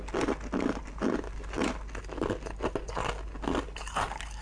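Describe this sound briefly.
A person biting and chewing hard ice cubes: a quick run of sharp crunches.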